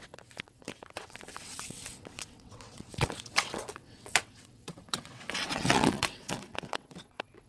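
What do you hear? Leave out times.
Handling noise.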